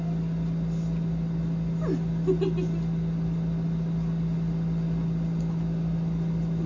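A steady low hum at one unchanging pitch over a low rumble, with a brief faint voice about two and a half seconds in.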